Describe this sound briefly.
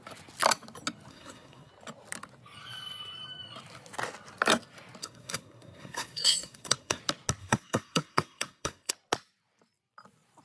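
Old wooden railway sleepers being levered apart with a steel pry bar: irregular knocks, cracks and splintering of the dry, weathered timber.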